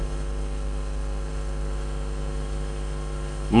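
Steady electrical mains hum: a constant low buzz made of many evenly spaced tones, unchanging throughout.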